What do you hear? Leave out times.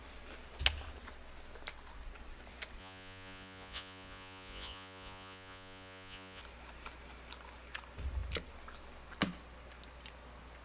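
Close-miked chewing of boneless fried chicken, with scattered small mouth clicks and crunches.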